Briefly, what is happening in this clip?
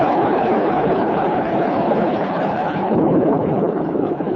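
Chariot-race soundtrack: galloping horses' hooves and chariot wheels in a dense, steady rumble.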